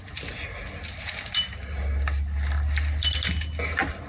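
Small clicks and taps from a fishing reel being handled while line is put on it, with a quick cluster of clicks a little past the middle, over a low rumble.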